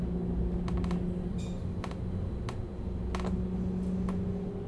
Train from Ehrenburg to St. Lorenzen - Trainsounds
The sounds of a train between two stations
Casteldarne BZ, Italy, 26 April